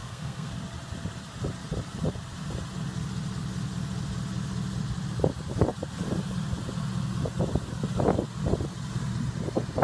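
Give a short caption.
Straight-piped 2005 Dodge Ram's gasoline V8 idling steadily through its open exhaust.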